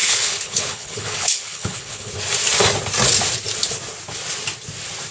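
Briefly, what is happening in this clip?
A caver's oversuit and body scraping against the rock while squeezing down through a tight cave passage, with the metal harness gear (carabiners and other hardware) clinking and knocking in irregular scrapes and clicks.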